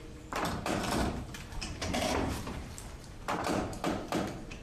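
A chain being ratcheted tight to pull a split wooden rafter chord back together: clicking and rattling in three short spells, about a second, two seconds and three and a half seconds in.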